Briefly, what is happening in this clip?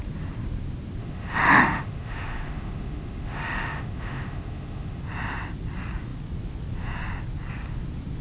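A gopher tortoise breathing right at the microphone.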